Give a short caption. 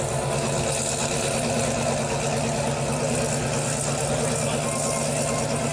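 Chevrolet Chevelle SS's V8 idling through its exhaust as the car creeps past, a steady, pulsing beat.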